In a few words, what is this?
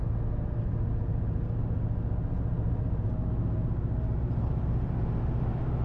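truck engine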